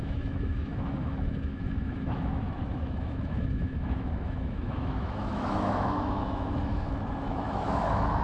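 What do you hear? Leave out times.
Wind rumbling steadily on the microphone of a bicycle coasting fast downhill.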